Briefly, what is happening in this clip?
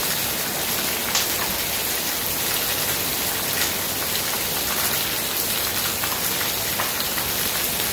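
Heavy rain pouring steadily onto a puddled dirt yard, with scattered sharper drop hits standing out from the hiss.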